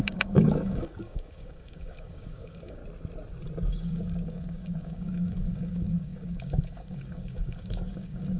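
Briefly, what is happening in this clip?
Underwater noise heard through a speargun-mounted camera's waterproof housing.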